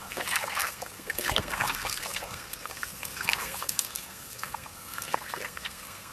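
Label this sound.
kayak paddle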